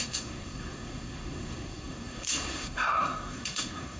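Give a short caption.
Dog nail clippers snipping through a dog's toenails: sharp single clicks, about six in small clusters, with a short softer sound just after the loudest snip.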